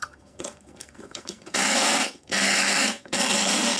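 Bosch electric mini chopper run in three short pulses about two-thirds of a second each, grinding biscuits with softened butter into crumbs, after a few light clicks as the motor unit is seated on the bowl.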